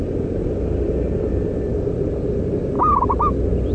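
Zebra dove (perkutut) calling: a quick run of about four short, clear cooing notes about three seconds in, over a steady low rumble.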